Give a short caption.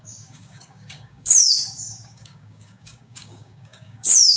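Female white-eye (pleci) calling again and again.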